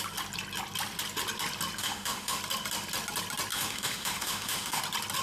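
Wire balloon whisk beating an oil-and-lemon mustard dressing in a glass bowl: fast, steady clicking of the wires against the glass as the liquid is stirred, several strokes a second.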